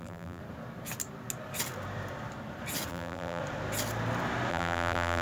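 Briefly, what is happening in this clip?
Several quick rasping scrapes of a scraper struck down a ferrocerium rod, showering sparks onto bamboo-shaving tinder, which catches.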